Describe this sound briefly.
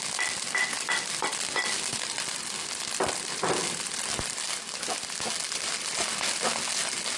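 Fried rice sizzling in a hot nonstick pan, with a wooden spatula scraping and tapping irregularly as chopped dried salted fish is stirred into the rice.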